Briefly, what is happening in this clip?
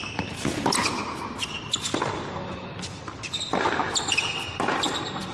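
Tennis rally on a hard court.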